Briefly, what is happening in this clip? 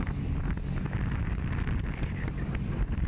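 Loud wind buffeting the microphone over the steady drone of a jet ski engine under way on the water.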